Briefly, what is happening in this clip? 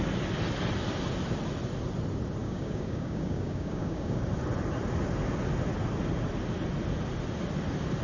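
Ocean surf breaking on a sandy beach.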